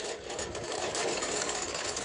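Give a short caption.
Small wagon's wheels rolling over brick pavers and concrete sidewalk as it is pulled along by its handle, a continuous, fairly loud rolling noise.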